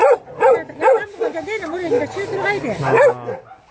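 Shar Pei-type dog barking in a quick run of short, high yelping barks, some drawn out into a wavering whine, with one last bark a little after three seconds.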